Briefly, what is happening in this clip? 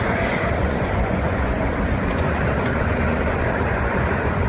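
Jet airliner engines, a Boeing 737 twin-jet among them, running at taxi power: a steady roar over a low rumble.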